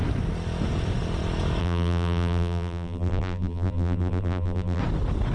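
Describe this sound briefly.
Motorcycle engine running while riding, with wind and road noise.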